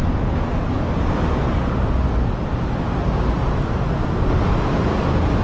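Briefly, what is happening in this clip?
Steady city street traffic noise heard from a moving bicycle, a deep continuous wash with no single event standing out.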